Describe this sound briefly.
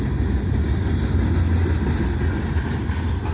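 Freight train's hopper and tank cars rolling past close by, a steady noise of steel wheels on rail with clicks over the rail joints.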